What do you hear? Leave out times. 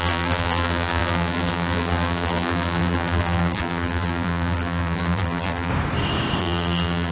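Road traffic on a city street.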